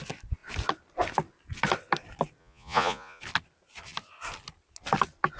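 Footsteps on dirt and grass: a string of soft, irregular steps and light scuffs.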